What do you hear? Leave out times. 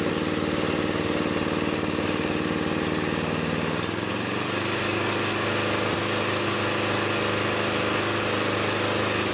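Briggs & Stratton PowerBuilt 12.5 riding-mower engine running steadily after a carburetor cleaning and oil change, no longer stalling.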